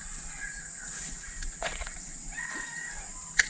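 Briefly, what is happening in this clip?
Steady, high-pitched drone of summer insects.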